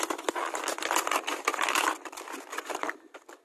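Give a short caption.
Clear plastic packaging crinkling as it is handled and pulled open.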